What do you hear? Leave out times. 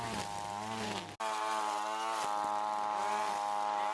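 Petrol string trimmer cutting long grass.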